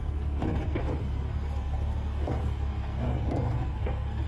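Hummer H3 crawling down a rock ledge, its engine a low steady rumble, with several short creaks and knocks from the truck's suspension and tyres working over the rock.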